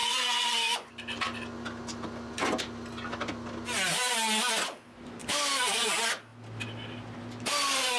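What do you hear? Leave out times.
Handheld cut-off wheel cutting rusty sheet steel in several bursts: a high whine whose pitch sags and recovers as the disc bites into the panel. A quieter steady hum runs between cuts.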